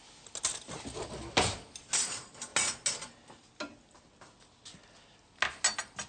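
Kitchen utensils and pans clattering: a series of irregular clinks and knocks, with the loudest ones around one and a half to two and a half seconds in and again near the end.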